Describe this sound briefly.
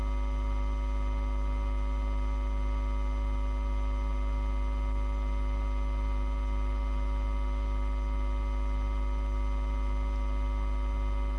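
Loud, steady electrical mains hum with a buzz of many steady tones.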